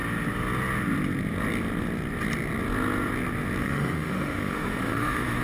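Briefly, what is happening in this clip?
Off-road dirt bike engine at racing speed, heard from the rider's helmet, running hard and changing pitch as the throttle is worked.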